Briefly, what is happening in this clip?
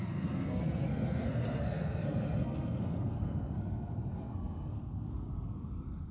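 Jet airliner flying past.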